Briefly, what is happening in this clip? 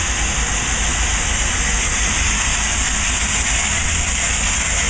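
Steady hiss of steam from Santa Fe 3751, a 4-8-4 steam locomotive, heard from inside its cab, over a low rumble.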